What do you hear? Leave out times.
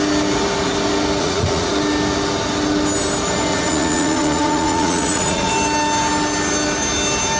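CNC nesting router with four spindle heads and its dust extraction running in a woodworking shop.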